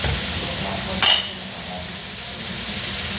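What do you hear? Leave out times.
Chicken pieces deep-frying in a wok of oil, a steady sizzle.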